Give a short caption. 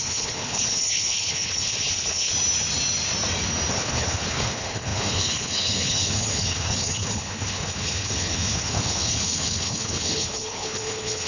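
Double-stack intermodal container cars of a freight train rolling past, steel wheels rumbling on the rail, with high-pitched wheel squeal that comes and goes over the steady rumble.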